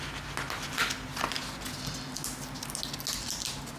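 Paper sticker sheet being handled on a desk: scattered light crinkles and small clicks, one sharper click about a second in and a quick run of ticks near the end.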